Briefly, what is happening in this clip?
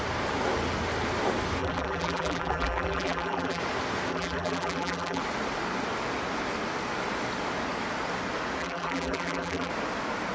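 Steady rushing of water in a boat lock chamber.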